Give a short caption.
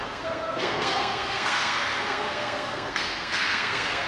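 Ice hockey play in a rink: a steady scrape of skates on the ice, several sharp knocks of sticks and puck, and scattered players' voices.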